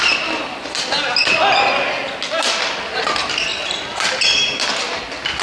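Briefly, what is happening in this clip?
Badminton rallies in a large gymnasium: many sharp racket hits on the shuttlecock and footfalls on the wooden court floor, over steady background chatter and calls from players and spectators.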